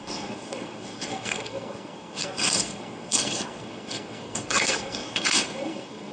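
Metal fork scraping and tapping on a paper plate while pressing chicken into dry breadcrumbs: a handful of short scratchy scrapes, the loudest near the end.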